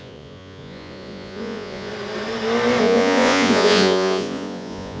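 Racing motorcycle approaching at speed, its engine rising in pitch and getting louder. It is loudest about four seconds in, then drops in pitch and fades as it passes.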